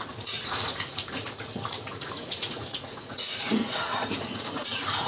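Steel spoon stirring thick chicken gravy in a metal pan, scraping and clinking against the pan with a wet slop of the gravy. Three louder scrapes come about half a second in, about three and a half seconds in and near the end.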